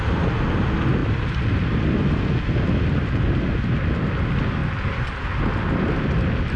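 Steady wind rush on the microphone and tyre rumble from a Kaabo Mantis Pro SE electric scooter riding along a paved path.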